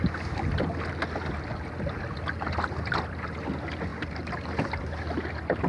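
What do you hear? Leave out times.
Water slapping and lapping against the hull of a small wooden rowboat under sail, in many short irregular splashes over a steady low rumble of wind on the microphone.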